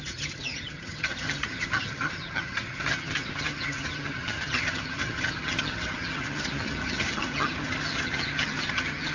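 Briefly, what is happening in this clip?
Young chickens pecking feed from shallow metal pans: many quick taps of beaks on the pans, with scattered short high peeps and chirps from the birds, over a steady low rumble.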